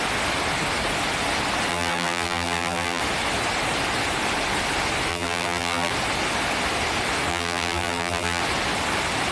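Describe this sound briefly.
River water pouring over a low waterfall and churning into the pool below: a steady, even rush of white water.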